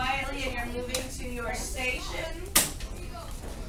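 Children's voices chattering over one another in a classroom, with no clear words, and one sharp knock a little under three seconds in.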